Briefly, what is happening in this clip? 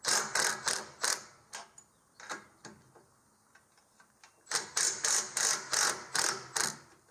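Socket wrench ratcheting in two runs of quick, loud clicks, with a few single clicks between them, as the clamp holding a boat trailer's winch stand on the tongue is loosened.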